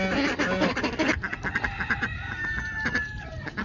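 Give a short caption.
Farmyard poultry calling: chickens clucking, with crowing, and ducks among them.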